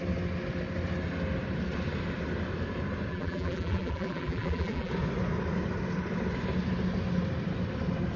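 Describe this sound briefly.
Rice combine harvester's diesel engine running steadily, a continuous low drone with no breaks or changes in speed.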